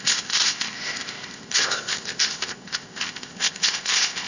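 Plastic Rubik's cube being twisted fast, its layers clicking and clacking in quick, irregular runs.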